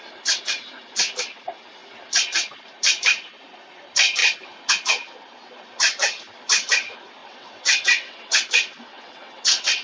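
Passenger coach wheels of the Puri–Valsad Superfast Express clattering over a rail joint as the train passes: sharp double clacks, two doubles close together, the pattern repeating about every two seconds as each coach goes by, over a faint rolling rumble.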